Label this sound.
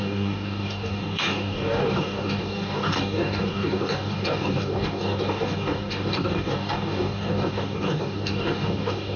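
washing machine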